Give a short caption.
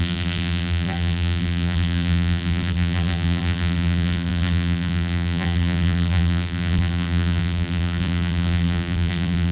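Kobe beef sizzling steadily on a hot steel teppanyaki griddle. A few light clicks come from the knife and spatula touching the steel.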